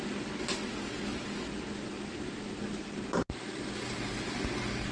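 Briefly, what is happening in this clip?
Sisig frying in a pan, a steady faint sizzle, while a utensil stirs it and knocks and scrapes against the pan at irregular intervals.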